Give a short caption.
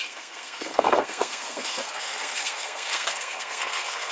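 Noodles sizzling in a hot wok, a steady hiss with many small clinks and scrapes from the metal ladle and spice spoon against the pan and steel spice tin.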